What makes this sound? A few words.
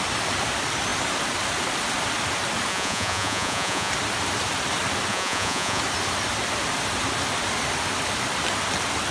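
horse hooves, waterfall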